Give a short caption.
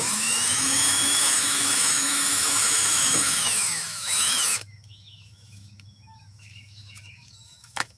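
DeWalt DCD771 cordless drill spinning a wire wheel brush on battery cable terminals, cleaning them.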